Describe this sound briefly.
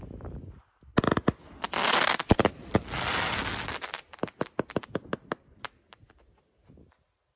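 A Happy Family 'Storm Warning' 52-shot consumer firework cake firing: rapid shots and bursts with long stretches of crackling, in about three volleys with short pauses between them. A falling whistle sounds during the last volley, and the firing ends shortly before the close.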